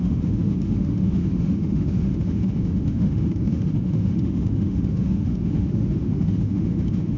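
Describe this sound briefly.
Steady low cabin rumble of a Boeing 737-900 taxiing, its CFM56-7B turbofans at low taxi thrust, heard from inside the cabin.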